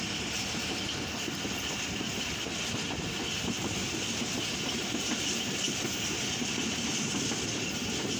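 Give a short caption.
Passenger train running at speed, its wheels on the rails making a steady running noise, heard from beside the coach's open door or window.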